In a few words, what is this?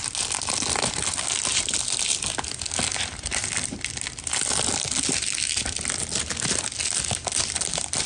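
plastic wrapping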